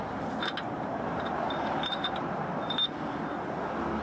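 Cup-type oil filter cap wrench clinking against the oil filter housing cap as it is worked onto it: a few light metallic clinks over about three seconds, over a steady background rush.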